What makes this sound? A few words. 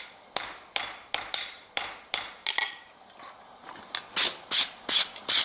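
hammer on anvil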